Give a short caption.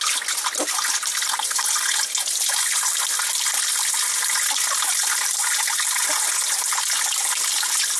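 Water running and splashing steadily, with small drips and splashes throughout.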